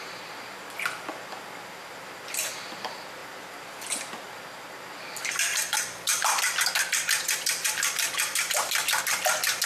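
A few light clinks of a spoon against a stainless steel bowl. Then, about halfway through, eggs start being beaten briskly in the bowl, the utensil striking the metal about five times a second.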